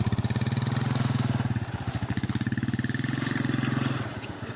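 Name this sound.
motorcycle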